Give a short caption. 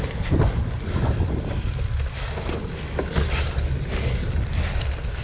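Wind buffeting the microphone of a camera riding on a cyclocross bike, a steady low rumble, with several short knocks and rattles as the bike jolts over rough grass.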